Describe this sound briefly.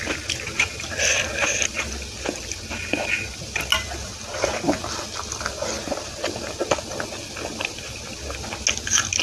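Eating sounds: chewing and biting food eaten by hand.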